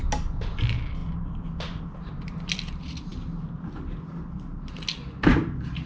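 Hard plastic toy rifle parts being handled and fitted together: scattered light clicks and knocks, with a sharper knock near the end.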